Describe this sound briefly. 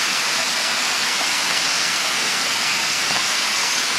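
Small waterfall pouring down a rock face onto rocks below, a steady rush of falling water.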